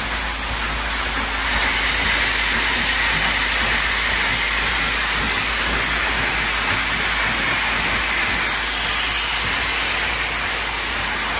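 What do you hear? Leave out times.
Automatic tunnel car wash at work: rotating wash brushes scrubbing a soapy car amid water spray, a steady, dense rushing noise.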